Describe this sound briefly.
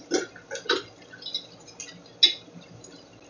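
Sliced onions frying in hot olive oil, giving off irregular small crackles and pops.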